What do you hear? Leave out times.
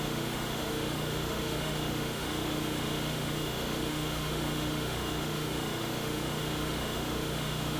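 A portable generator's engine running steadily at a constant speed, with a continuous low hum.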